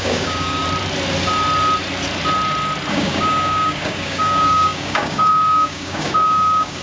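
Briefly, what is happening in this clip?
Cat 345C hydraulic excavator's diesel engine running while the machine travels on its steel tracks, with scattered clanks and knocks.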